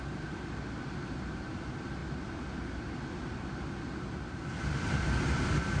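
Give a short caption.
Steady rumble and whine of a Boeing 747-400 heard from inside the economy cabin, with a thin steady high tone.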